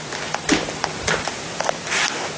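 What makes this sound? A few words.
laptop screen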